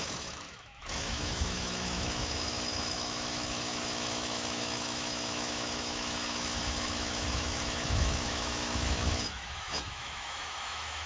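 DUSS rotary hammer drilling into a concrete wall. After a short opening burst and a brief stop, it runs steadily under load for about eight seconds, then drops to a lower level near the end.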